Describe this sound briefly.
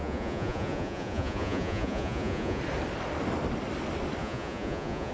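Sea waves washing against shoreline rocks, swelling and easing, with wind buffeting the microphone.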